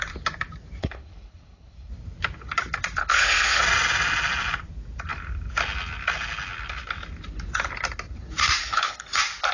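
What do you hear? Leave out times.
Irregular small clicks and taps of diecast metal model cars being handled.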